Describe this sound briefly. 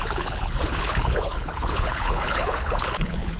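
Wind buffeting the microphone and small waves lapping against the shore rocks.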